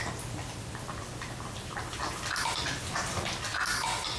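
Shiba Inu lapping seltzer water from a glass bowl and smacking its lips: soft wet clicks, louder in two short spells about halfway through and near the end.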